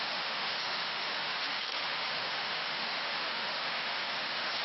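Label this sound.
ambience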